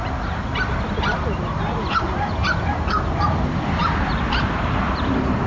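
A bird calling over and over in short, sharp calls, roughly two a second, against a steady low rumble.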